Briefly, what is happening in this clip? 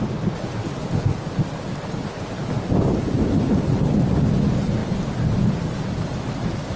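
Thunderstorm: rain falling steadily with rolling thunder.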